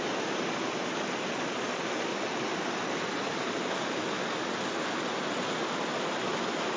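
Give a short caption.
Small waterfall pouring into a pool: a steady, even rush of falling water.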